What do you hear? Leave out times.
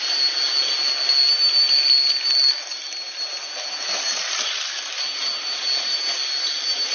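Tyco US1 Trucking HO slot car trucks running around plastic track.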